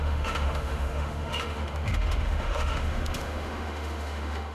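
Eight-wheeled all-terrain vehicle's engine running with a steady low drone, with irregular metallic clanks and knocks over it. It fades out near the end.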